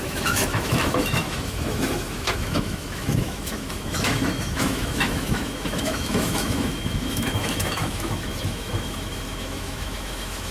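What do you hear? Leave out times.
Caterpillar 320 hydraulic excavator's diesel engine running under load as the machine climbs down off a trailer.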